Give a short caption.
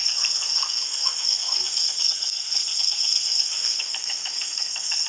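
Tropical jungle night chorus: crickets and other insects trilling steadily at a high pitch, with a rapid pulsing chirp beneath.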